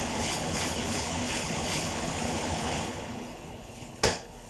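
Glass hand-twisted spice grinder grinding in short twists, about three a second, then stopping about three seconds in; a single sharp click near the end.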